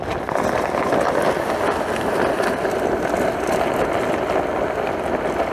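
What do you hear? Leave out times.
Heavy 6-mil plastic silage tarp rustling and crinkling as it is unrolled across gravel.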